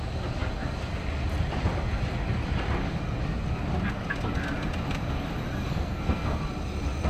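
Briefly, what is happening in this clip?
Vintage passenger coaches rolling slowly past along a station platform: a steady rumble of wheels on the rails with occasional clicks.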